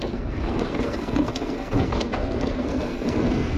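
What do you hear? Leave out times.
Wind rushing over the microphone and tyre roar from a downhill mountain bike riding fast down a dirt track, a steady loud noise with brief dips.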